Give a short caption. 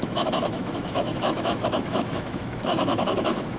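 Amazon Basics fountain pen nib scratching over sketchbook paper in quick, short drawing strokes with brief pauses; the nib is a bit scratchy.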